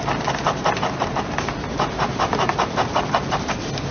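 Ballpoint pen scratching on paper on a clipboard in quick, rhythmic back-and-forth strokes, the sound of hatching a shadow.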